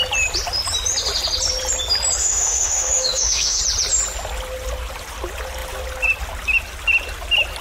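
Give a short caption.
Birds chirping and twittering in runs of short, quick high notes over a faint, steady trickle of running water.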